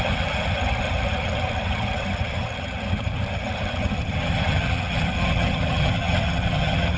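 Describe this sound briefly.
Road noise from beneath a Jeep Wrangler LJ Rubicon on the move: a steady rumble of tyres and running gear, with wind buffeting the microphone.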